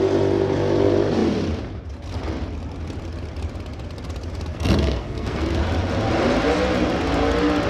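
Drag-racing Camaro's engine running at high revs, its pitch falling about a second in and the sound dropping back. A sharp loud crack about five seconds in, then engine tones waver up and down near the end.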